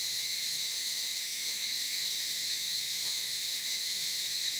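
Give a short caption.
Steady, high-pitched chorus of forest insects, droning without a break.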